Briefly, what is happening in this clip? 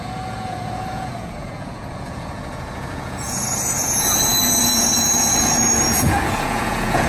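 Peterbilt automated side-loader garbage truck's diesel engine running as it pulls up and moves off.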